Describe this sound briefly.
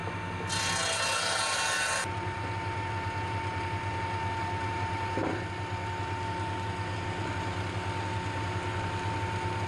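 Bench table saw running steadily with a constant hum, its circular blade cutting through wood in several passes.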